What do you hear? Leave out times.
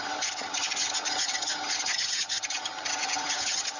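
Repeated scraping and rustling from handling gear at the front of a tractor trailer, with a steady hum under it.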